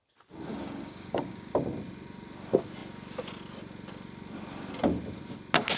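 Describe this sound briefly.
Construction tool sounds.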